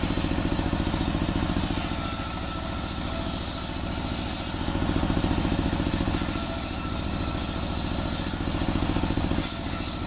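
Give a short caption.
Single-cylinder diesel engine chugging steadily as it drives a belt-driven circular table saw ripping jackfruit wood into planks.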